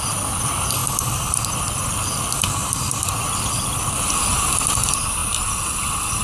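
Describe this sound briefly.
Outdoor ambience: a steady high-pitched insect drone over a low background rumble.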